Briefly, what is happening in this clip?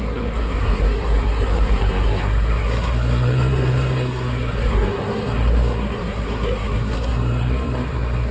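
Heavy diesel earthmoving machinery, articulated dump trucks and a bulldozer, running steadily with a low rumble.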